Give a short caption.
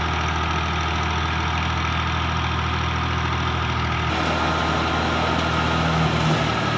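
Al Ghazi tractor's diesel engine running steadily, driving a mustard thresher through its belt drive, with the whir and rush of the thresher drum as mustard straw is fed in. The balance between engine and thresher noise shifts abruptly a few times.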